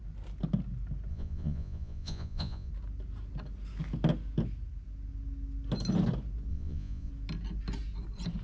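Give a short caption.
Rubber mallet knocks and clinking metal parts as bolts are tapped into a steel transfer-case cradle. The knocks come at irregular intervals.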